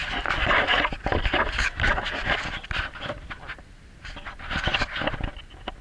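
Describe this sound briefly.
Scraping, rustling and light knocks of people clambering over dry leaves into a tunnel opening, with the handheld camera rubbing against surfaces.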